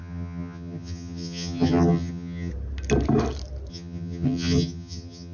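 Metal fork cutting into a slice of baked lasagna on a plate: wet, squishy sounds, with three louder pushes spread over a few seconds.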